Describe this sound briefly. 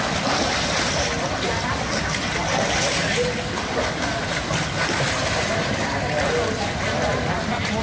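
Swimmers splashing and kicking in a pool, a steady wash of churned water, with indistinct voices in the background.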